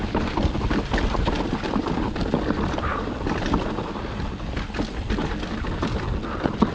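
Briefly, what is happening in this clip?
Mountain bike riding on a dirt trail: wind buffeting the action camera's microphone over the rumble of the tyres, with many quick knocks and rattles as the bike goes over bumps.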